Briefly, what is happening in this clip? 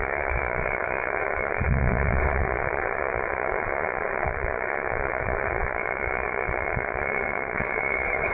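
Shortwave receiver hiss and static from a Yaesu FT-450D transceiver's speaker, tuned to a weak single-sideband station on a poor band, the sound squeezed into the narrow voice passband.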